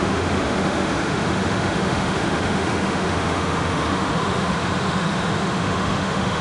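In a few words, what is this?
diesel generator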